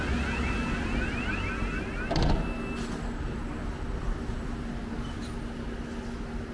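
A London bus idling while its door warning chirps rapidly, then the doors shut with a loud thud about two seconds in.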